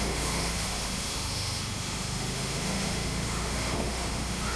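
Small motorbike engine running at low speed, with road and wind noise. A brief louder pitched sound comes near the end.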